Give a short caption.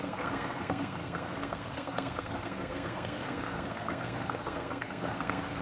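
Paksiw na galunggong, round scad with chilies and onion, boiling in its vinegar broth in a pan: a steady bubbling that does not change.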